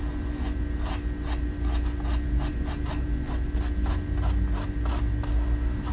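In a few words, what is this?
paintbrush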